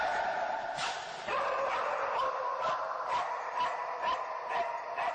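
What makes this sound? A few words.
dog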